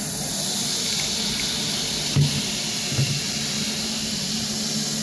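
Lemon juice poured from a plastic squeeze bottle into a stainless-steel bowl of baking soda, with a steady fizzing hiss from the acid–base reaction giving off carbon dioxide. A knock about two and a half seconds in is the loudest sound, with a smaller knock just after.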